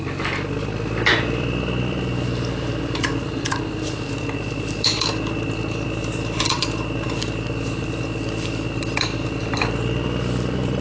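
Scattered light metal clicks and clinks from a screwdriver and small injector parts being handled on a 7.3 Power Stroke cylinder head, the sharpest about four and a half seconds in, over a steady low hum with a faint high whine.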